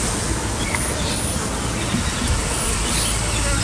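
Wild bees buzzing faintly and steadily, over a low outdoor hiss.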